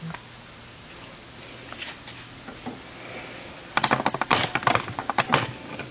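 Magnavox MWR20V6 DVD/VHS recorder powering up and loading: a rapid cluster of mechanical clicks and rattles lasting about two seconds, starting about four seconds in.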